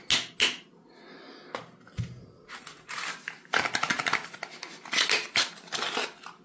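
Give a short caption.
Fingernails tapping on a hard bar of soap in quick runs of sharp clicks, with short stretches of scratching and rubbing on its surface between them.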